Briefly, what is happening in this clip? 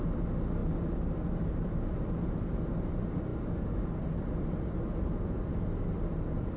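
Steady road noise of a car travelling at motorway speed, heard from inside the cabin: an even rumble of tyres and engine with a faint low hum, unchanging throughout.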